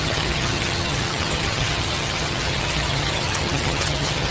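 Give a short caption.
Steady rain falling, an even hiss of drops with a low rumble underneath.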